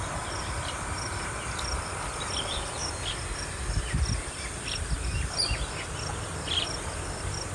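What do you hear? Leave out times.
Rural outdoor ambience: scattered short bird chirps over a constant low rumble.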